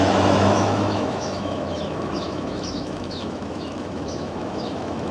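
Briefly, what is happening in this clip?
MD 902 Explorer police helicopter flying overhead.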